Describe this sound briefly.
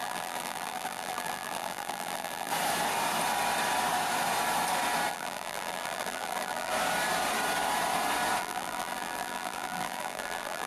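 Steady electric whirring of a battery-powered toy bug's motor.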